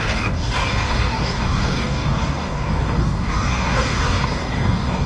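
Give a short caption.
Electric motor and gearbox of a 1/10 scale RC crawler truck whining as it climbs.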